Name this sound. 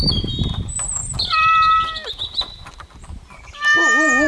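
cat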